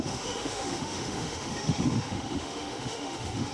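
Hero Hunk motorcycle's single-cylinder engine running steadily as the bike is ridden slowly.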